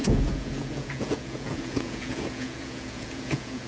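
Cardboard shipping box being handled: a heavy thump on the box about a third of a second in, then scattered light taps and scrapes, over a steady low hum.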